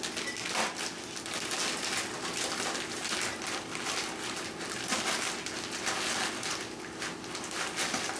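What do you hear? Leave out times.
Soft rustling and small ticks of cooked chicken being pulled apart by hand, over a steady low hum.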